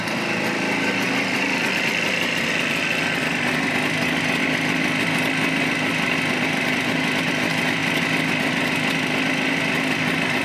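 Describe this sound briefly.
Jawa 350 type 638 two-stroke twin motorcycle engine idling steadily.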